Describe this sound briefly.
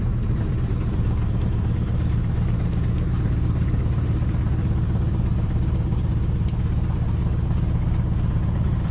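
Float plane's engine and propeller heard inside the cabin, throttling back.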